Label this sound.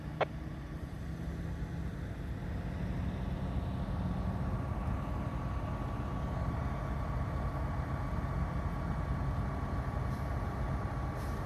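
fire engine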